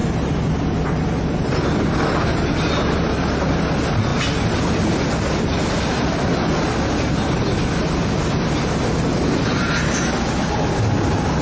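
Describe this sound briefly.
Fishing boat's engine running with a steady low drone, under wind and sea noise.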